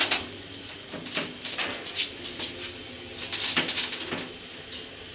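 Old Zremb passenger lift car running in its shaft: a faint low hum with scattered clicks and knocks, and a short cluster of rattles near the middle.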